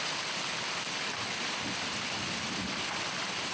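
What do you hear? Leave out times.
Hail and heavy rain falling: a steady hiss of pouring rain, dotted with sharp ticks of hailstones striking leaves and the ground.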